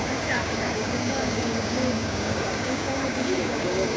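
People talking faintly over a steady outdoor rushing noise.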